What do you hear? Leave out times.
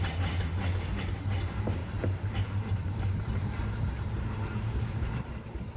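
Foden steam wagon running slowly on the road, a steady low mechanical rumble with a quick regular engine beat, heard from onboard behind the cab.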